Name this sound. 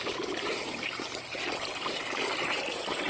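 hose water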